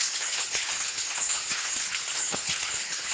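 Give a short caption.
Pedal-driven Hattersley single-width loom weaving Harris Tweed.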